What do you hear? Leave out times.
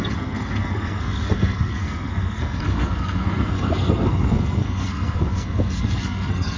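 Bulldozer's heavy diesel engine running steadily under load, with its pitch and level dipping and rising again a couple of times.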